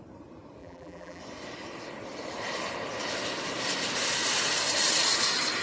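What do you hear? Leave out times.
Radio-controlled model jet's kerosene turbine at high power during its takeoff run.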